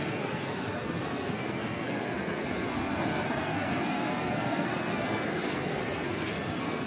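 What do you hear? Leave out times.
Turbulent water rushing steadily through the open floodgates of a river weir, a constant churning wash of noise.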